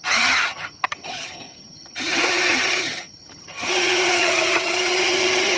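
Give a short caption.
Electric motors of a Huina radio-controlled toy excavator whining as the boom, arm and bucket move. The whine comes in short runs that start and stop, stepping between a higher and a lower pitch, with a few brief pauses.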